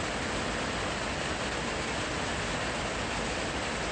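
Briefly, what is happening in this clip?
Loud, heavy rain falling steadily: a dense, even hiss of drops with no letup.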